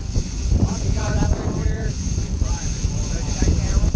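Steady low rumble of wind on the microphone and the sportfishing boat's engines, with crew voices calling out about a second in and again near the three-second mark.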